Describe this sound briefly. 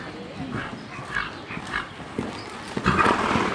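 Horses' hooves trotting on the soft dirt footing of an indoor arena, with voices in the background.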